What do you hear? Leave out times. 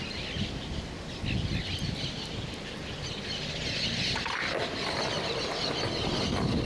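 Skateboard wheels rolling over rough concrete in several runs.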